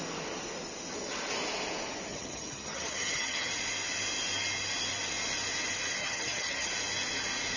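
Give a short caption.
Submerged arc welding rig running: a steady hiss and rumble.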